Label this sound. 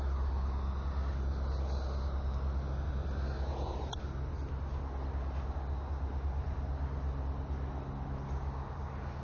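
engine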